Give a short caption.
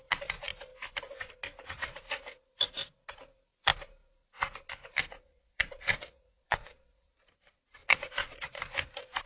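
Rapid typing.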